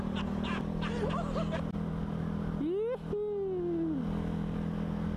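A sport motorcycle engine runs at a steady cruise, with a man laughing over it. About three seconds in comes a long pitched vocal sound that slides up and then slowly falls.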